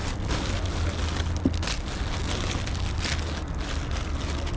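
Clear plastic bags rustling and crinkling in irregular bursts as hands handle and sort them, over a low steady rumble.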